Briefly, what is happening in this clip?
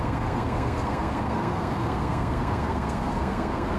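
Steady low rumble of road traffic.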